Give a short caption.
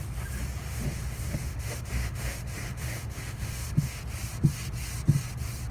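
A damp cloth rag rubbed back and forth over a milk-painted wooden tabletop in quick, repeated scrubbing strokes, wet-distressing the paint so that it lifts and chips. A few low thumps come between the strokes.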